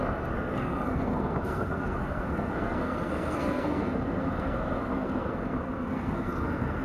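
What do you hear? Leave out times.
Steady road and engine noise heard from inside a car driving at highway speed.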